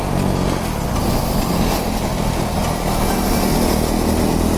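Motorcycle engine running at road speed with wind noise over the microphone, the rider easing off as the bike slows into a bend.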